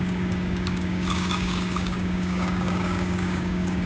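An engine running steadily at one even pitch.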